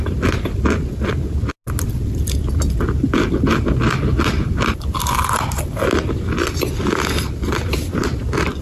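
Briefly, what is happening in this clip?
Close-up biting and chewing of hard, crunchy chunks, with many sharp crunches one after another.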